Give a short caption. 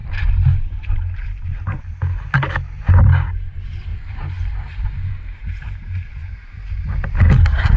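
Creek water lapping and knocking against a GoPro's waterproof housing at the waterline, over a steady low rumble with scattered knocks.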